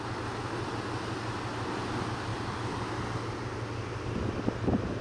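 Wind blowing across the microphone over the rush of a cruise ship's wake churning astern, a steady noisy roar with a low steady hum underneath.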